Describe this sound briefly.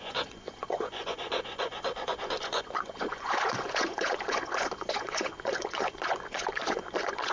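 A pointer bitch panting hard and fast while standing in a shallow pond, with light splashing of water around her.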